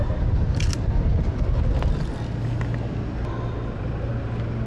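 A motor vehicle's engine rumbling loudly for the first two seconds, settling into a steady low engine hum. A brief cluster of sharp clicks comes about a second in.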